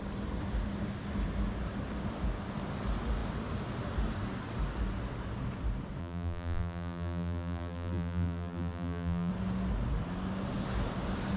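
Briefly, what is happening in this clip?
Surf breaking and washing through the shallows, with wind buffeting the microphone.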